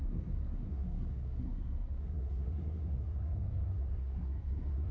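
A steady low outdoor rumble with no distinct events.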